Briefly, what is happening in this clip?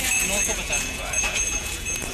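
Indistinct talking of several people at a busy market stall, over a steady low hum and a faint high steady tone.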